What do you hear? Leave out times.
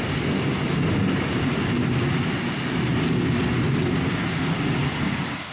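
Thunder following a lightning flash.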